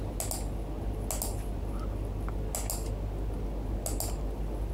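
Computer mouse button clicked four times, each click a quick press-and-release pair, about a second or more apart.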